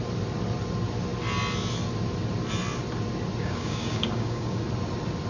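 Steady hum of a small electric motor running, with two brief handling noises about one and two and a half seconds in.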